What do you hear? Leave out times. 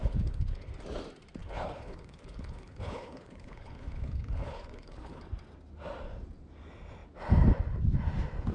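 A mountain-bike rider breathing hard, out of breath from a fast trail run.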